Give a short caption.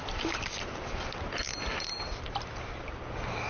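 Handling noise from fabric brushing close to the microphone.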